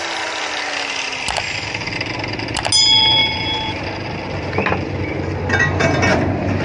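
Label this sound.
angle grinder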